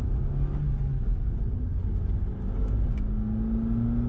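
Vauxhall Corsa C engine pulling on the road, heard from inside the cabin, with a slight extra intake noise from a newly fitted aftermarket air filter. The engine note climbs, drops away about a second in, and climbs again near the end over a steady low rumble.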